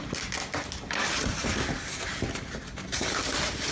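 Paper crackling and rustling as a folded instruction sheet is opened out by hand, in a run of short crackles with a quieter lull about halfway through.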